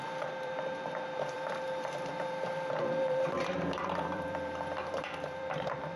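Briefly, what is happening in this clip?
Industrial shredder running with a steady hum, its steel cutter discs knocking and scraping against used oil filters.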